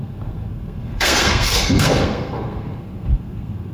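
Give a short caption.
Steel longsword blades clashing in sparring.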